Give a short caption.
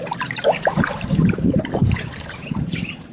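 Water trickling and lapping at the side of a small fishing boat, with scattered light splashes and knocks.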